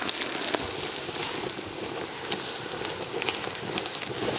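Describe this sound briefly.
Small open fire of dry twigs crackling, with many small irregular pops over a steady hiss, as sucuk sausage grills in the flames.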